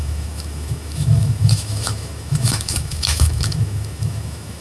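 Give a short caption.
Blue painter's tape being wrapped and pressed around a small figure's head, giving faint, scattered crinkles and sharp crackles.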